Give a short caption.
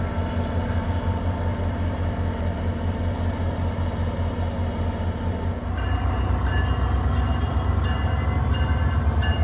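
A SunRail commuter train led by an MPI MP32PH-Q diesel locomotive passes with a loud, steady rumble.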